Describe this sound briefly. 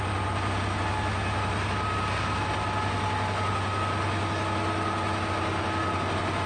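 Freightliner Class 66 diesel locomotive departing at the head of a long freight train.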